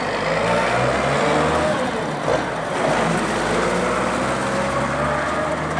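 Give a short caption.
A Case IH tractor's diesel engine running under load as it drives.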